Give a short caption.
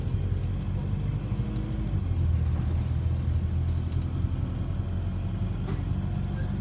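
Diesel engine of an Enviro400 double-decker bus (converted from hybrid to diesel-only drive) running under way, heard inside the upper deck.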